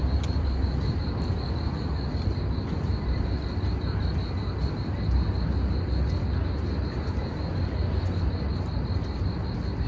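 An insect trilling in a fast, even pulse at a high pitch, over a steady low rumble.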